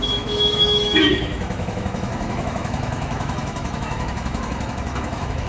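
Steady street traffic noise, with a single horn blast lasting about a second, about half a second in.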